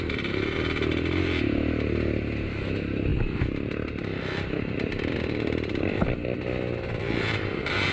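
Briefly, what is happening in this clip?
Trail motorcycle engine revving unevenly under load as it is ridden across a river, with scattered knocks.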